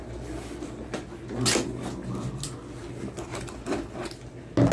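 Cardboard shipping box being cut open with a blade: short scrapes and clicks as the blade works along the taped edge, with a scratchy rasp about two seconds in. A loud thump comes near the end.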